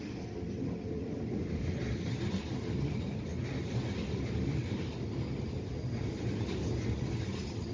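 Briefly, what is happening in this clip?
Shin-Keisei 8800 series electric commuter train passing on a curve: a steady, loud rumble of wheels on rails.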